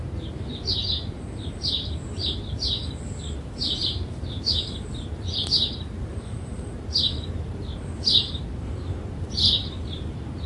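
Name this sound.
bird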